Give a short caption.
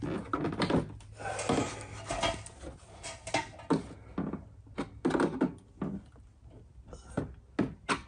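Hard plastic clicking, knocking and creaking in quick irregular strokes as a mower's plastic top cover is tugged and worked, still held down by its clips.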